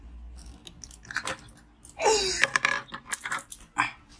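Crunching and crackling of shaved ice in a string of short, irregular strokes, with a brief voice-like sound about two seconds in.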